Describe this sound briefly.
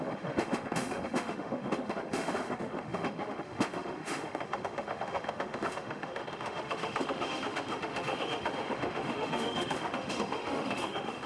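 Metal castings rattling down a steel vibrating conveyor trough and clattering into a wire-mesh steel bin.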